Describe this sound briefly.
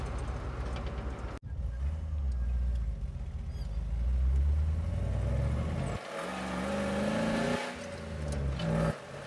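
Ford 351 Cleveland V8 of a 1978 F350 heard from inside the cab, accelerating with a manual four-speed: the engine note climbs, drops back at each gear change and climbs again several times.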